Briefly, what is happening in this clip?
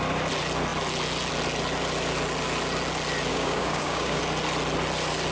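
Power King stump grinder running steadily under load, its cutter wheel chewing into an ash stump over the constant drone of the engine.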